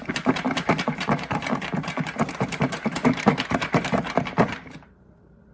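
Chex cereal pieces rattling inside a lidded plastic container as it is shaken hard to coat them in powdered sugar: a fast, dense rattle that stops about four and a half seconds in.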